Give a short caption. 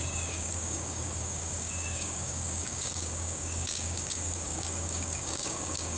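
Scattered sharp clicks and clinks of needle-nose pliers against a crankbait's treble hooks being worked out of a spotted bass's mouth, over a steady high-pitched insect chorus.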